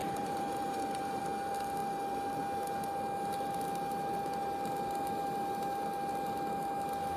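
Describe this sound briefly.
Flux-cored arc welding a fill pass on chrome-moly pipe: the arc crackles and sizzles steadily without a break, with a steady tone underneath.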